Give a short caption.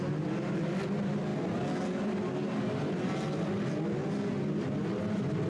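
A pack of BriSCA F2 stock cars racing, several engines running at once, their notes overlapping and rising and falling as the drivers rev up and lift off around the oval.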